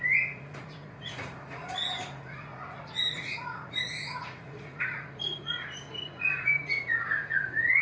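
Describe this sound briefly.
White-rumped shamas of a mating pair calling.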